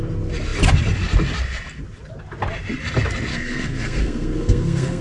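Electric bow-mounted trolling motor running, its whine rising and falling twice as it works to hold the boat's position, with a few sharp knocks, the loudest about a second in.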